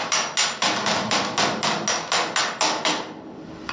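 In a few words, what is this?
hammer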